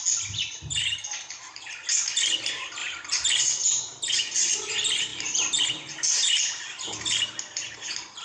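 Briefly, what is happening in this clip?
Budgerigars chirping and chattering in a steady run of quick, short calls.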